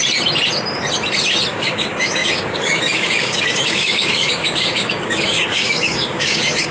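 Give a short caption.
Lovebirds in an aviary chattering: dense, unbroken high-pitched chirping and twittering.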